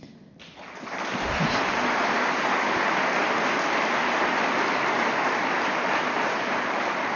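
Audience applauding. It builds up in about the first second, holds steady, then tapers off near the end.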